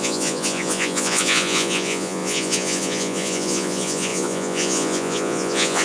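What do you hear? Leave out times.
Water pouring and trickling steadily through bamboo tubes into a mud hole, with a few short sharp clicks scattered through it.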